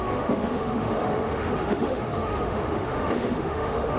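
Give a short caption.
Diesel railcar running at steady speed on a single-track line, heard from the driver's cab: a continuous engine and running-gear drone with a steady whine near the top, over the rumble of wheels on rail, with a few faint clicks.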